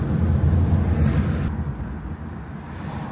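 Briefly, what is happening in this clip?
Low, steady rumble of a car being driven, heard from inside the cabin with air rushing past.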